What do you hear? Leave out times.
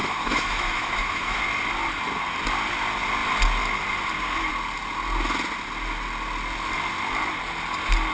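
Kawasaki KX500 two-stroke single-cylinder dirt bike engine running under way, its pitch rising and falling as the throttle is worked on the trail. Wind rumble on the helmet-mounted microphone throughout.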